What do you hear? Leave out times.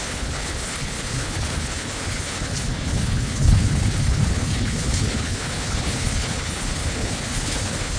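Steady rain falling on a road and vegetation during a thunderstorm.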